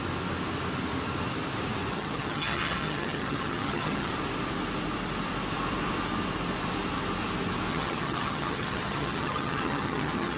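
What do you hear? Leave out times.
Machinery of an organic fertilizer granulation line running.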